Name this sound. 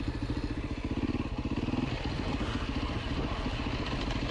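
dirt bike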